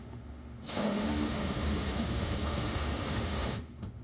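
A cordless power tool spins a 3/8-inch socket on a long extension, backing out a mower belt-cover screw. It runs steadily for about three seconds, starting about a second in and cutting off suddenly near the end.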